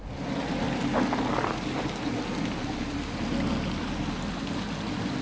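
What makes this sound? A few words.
water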